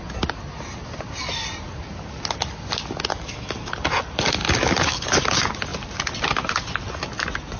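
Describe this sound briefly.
Ready-made oden emptied from a plastic retort pouch into a stainless steel pot: the pouch crinkling and rustling, with the broth pouring and splashing in bursts.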